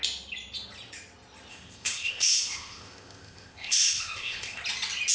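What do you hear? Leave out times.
Budgerigars chattering.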